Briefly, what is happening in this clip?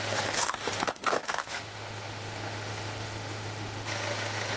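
A car idling with a steady low hum as its tyre rolls over hard plastic toy vehicles and crushes them: three bouts of sharp cracking and crunching plastic.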